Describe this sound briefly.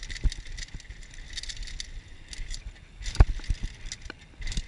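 Mountain bike descending a rough dirt trail: a steady rolling hiss of tyres and air, broken by frequent irregular knocks and rattles of the frame, chain and suspension over bumps.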